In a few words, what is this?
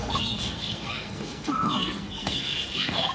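parrot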